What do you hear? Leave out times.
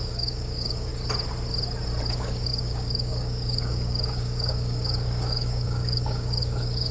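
Steady chorus of insects, a high pulsing trill, over a low steady hum, with a few faint short chirps and ticks now and then.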